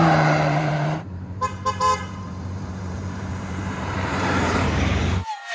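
A car engine passes with its pitch falling, then a car horn gives three quick toots over a steady idling engine rumble. Near the end the engine sound cuts off abruptly.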